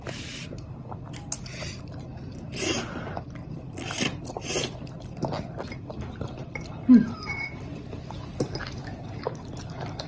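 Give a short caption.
Toddler eating spaghetti with a fork: soft, scattered chewing and mouth noises.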